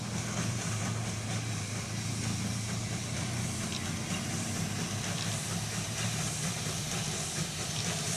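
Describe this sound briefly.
Metre-gauge 020+020 Mallet steam locomotive working a train past.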